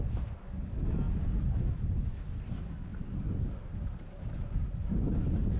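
Wind buffeting the microphone of a camera worn by a moving skier, a low rumble that surges and eases in gusts, with a fainter hiss of skis sliding on packed snow.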